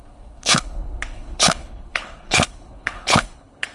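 Tokyo Marui MP5SD NGRS electric airsoft gun firing single shots on semi-auto: four sharp shots about a second apart, with fainter clicks between them.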